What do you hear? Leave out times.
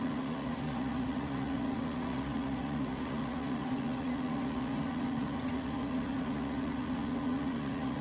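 Steady hum of a running machine: one constant low tone over an even hiss, with a few faint high ticks.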